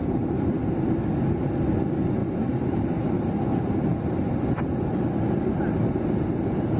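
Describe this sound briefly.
Steady low rumbling outdoor noise at a rocky tidepool shore.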